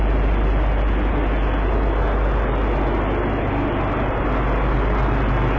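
Boat engine running at a steady pitch, a loud constant low hum under a wash of noise, with no change in speed.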